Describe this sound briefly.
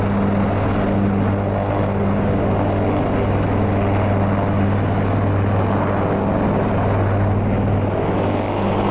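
USMC AH-1Z Viper and UH-1Y Venom helicopters running on the ramp, their twin turboshaft engines and four-blade rotors turning, a loud steady drone with a low hum.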